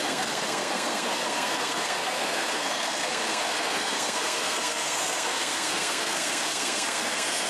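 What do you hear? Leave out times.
CSX freight train passing: the lead diesel locomotive's air horn sounds a chord in a few blasts.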